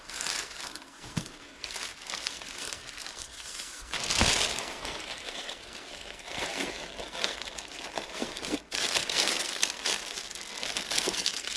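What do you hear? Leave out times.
Plastic packing wrap crinkling and rustling as it is wrapped and tucked around a model airplane, with a few sharper knocks along the way.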